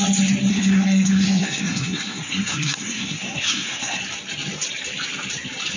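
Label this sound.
frying food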